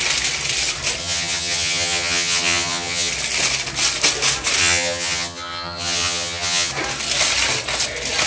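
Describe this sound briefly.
Aluminium foil crinkling and crackling as it is folded and pressed around a large whole fish, in dense irregular crackles throughout, over a steady low hum.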